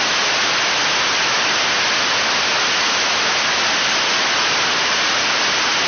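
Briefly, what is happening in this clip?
KSLV-II third-stage 7-tonne-class liquid rocket engine firing at steady thrust in a long-duration hot-fire test: a loud, unbroken rush of noise, heavy in the highs like a hiss, that does not change.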